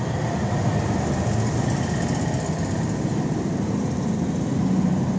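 Tractor diesel engine idling steadily, an even low running sound.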